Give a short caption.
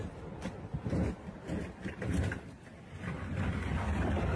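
Several knocks and clatters as a wheeled plastic trash bin and furniture are thrown down onto a paved driveway.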